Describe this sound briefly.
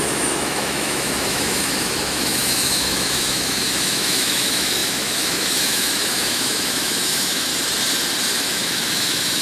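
Air-ambulance helicopter running on the ground with its rotor turning: a steady high turbine whine over a constant rushing noise.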